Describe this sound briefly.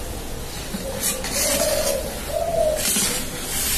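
Hand-eating sounds: a few sharp clicks and smacks as rice and fried brinjal are picked up by hand from steel plates and eaten.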